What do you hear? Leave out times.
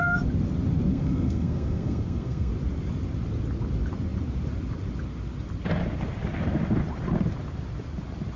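Thunderstorm ambience.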